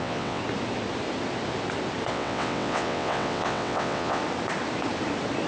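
Steady outdoor noise with a run of about ten short, sharp claps, roughly three a second, starting about one and a half seconds in.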